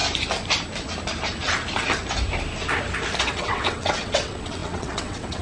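African grey parrot working at a cardboard foraging box with its beak: irregular clicks, taps and scratches, several a second, as it digs for the almonds hidden inside.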